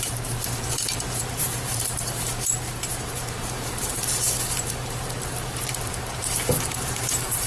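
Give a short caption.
Small clicks, taps and rustles from rubber-gloved hands handling thin wires and small plastic parts.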